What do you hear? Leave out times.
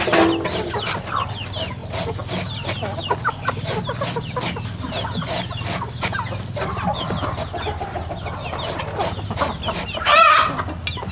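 Flock of chickens clucking over a steady run of sharp taps.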